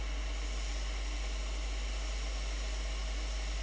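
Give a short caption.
Hot air rework station blowing a steady hiss of air onto a surface-mount chip to melt its solder for removal, with a steady low hum underneath.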